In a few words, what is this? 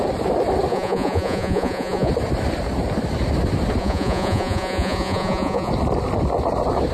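skis on snow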